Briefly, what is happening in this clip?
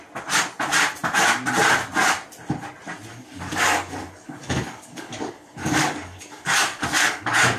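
Flat plastering trowel scraping and rubbing across a ceiling in a run of irregular short strokes.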